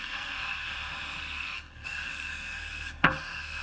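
Aerosol spray-paint can hissing as paint is sprayed onto the water surface for hydro dipping, in two long bursts with a brief break about two seconds in. A sharp click sounds a little after three seconds.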